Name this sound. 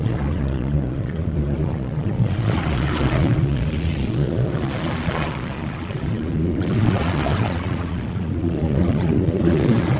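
waves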